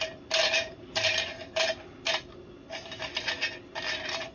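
Hard plastic toy parts, a salon chair and its stand, clicking and knocking together in the hands as the chair is threaded onto the stand. Several sharp irregular clicks come in the first two seconds or so, then fainter ticks and rattles.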